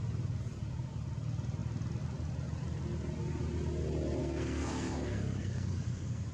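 A steady low rumble, with a motor passing by: it swells from about three and a half seconds in, peaks about a second later with a droning pitched note, then fades away.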